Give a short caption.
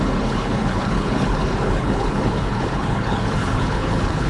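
Steady low hum of room noise with a few light knocks.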